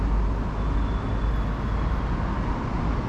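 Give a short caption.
Steady road traffic on a busy city road: cars and other vehicles passing continuously, with a low rumble underneath.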